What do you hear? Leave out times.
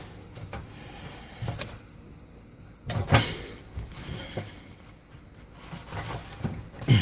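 Hand turning the water supply line's compression nut off the dishwasher inlet valve, with irregular knocks and scrapes of hand and fitting against the sheet-metal frame.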